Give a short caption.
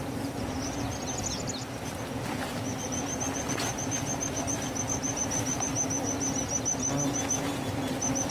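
A high, shrill insect trill runs almost without pause, broken by short gaps, over a low steady hum. Branches and leaves rustle now and then.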